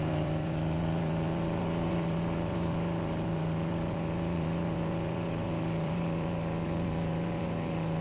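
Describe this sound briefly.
Propeller airplane's engine during the takeoff roll.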